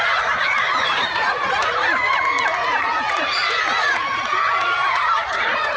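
A large group of children yelling and squealing at once: many high voices overlapping in a steady, excited din.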